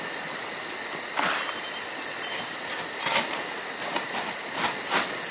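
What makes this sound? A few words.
cricket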